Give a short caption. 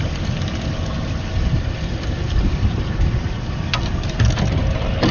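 Steady low rumble of wind buffeting the microphone on an open boat.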